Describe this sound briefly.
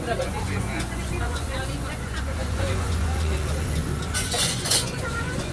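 Clinks and scrapes of metal utensils on the thick pancake pans while martabak manis is being topped.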